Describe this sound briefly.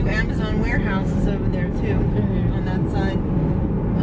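Steady road and engine noise inside the cabin of a moving car, a constant low rumble.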